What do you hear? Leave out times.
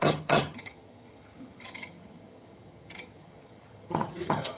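Upholstery tack hammer tapping tacks into a wooden chair frame to fix jute webbing.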